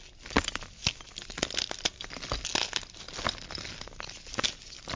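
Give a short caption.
Blocks of gym chalk (magnesium carbonate) being squeezed and crumbled by hand: dense, crisp crunching and crackling as the blocks break into pieces. There are a couple of brief pauses.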